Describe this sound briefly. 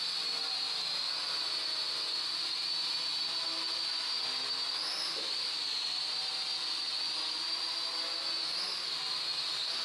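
Zero-X Pulse mini quadcopter's motors and propellers whining steadily at a high pitch in flight, the pitch dipping briefly and recovering a few times.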